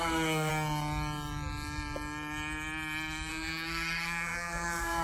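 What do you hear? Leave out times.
Radio-controlled model airplane's motor and propeller buzzing steadily in flight, the pitch wavering slightly as the plane passes low across the field.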